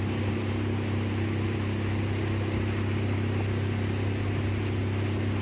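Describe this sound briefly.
An engine running at a steady speed, a constant low drone with a hiss of wind or water over it.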